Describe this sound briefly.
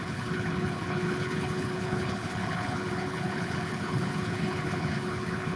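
Silage harvesting machinery running steadily: an engine with a constant high-pitched whine over it, holding the same pitch and level throughout.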